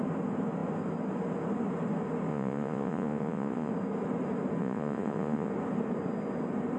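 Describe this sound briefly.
Cabin noise of a Cessna P210 Silver Eagle in flight: its Rolls-Royce 250 turboprop engine, propeller and airflow make a loud, steady drone heard inside the cockpit.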